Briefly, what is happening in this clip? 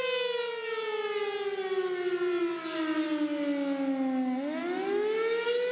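Federal Thunderbolt 1000 civil defense siren with its rotating horn, sounding the attack signal.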